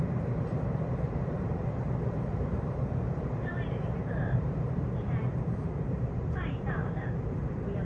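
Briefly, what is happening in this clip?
Cabin noise of a Puyuma Express TEMU2000 tilting electric multiple unit running: a steady low rumble and rush of the train in motion, heard inside the passenger car.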